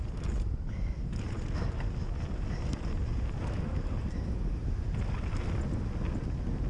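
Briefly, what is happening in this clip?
Heavy wind buffeting on the microphone of a camera riding a downhill mountain bike at speed, over the rumble of its tyres on dirt and gravel.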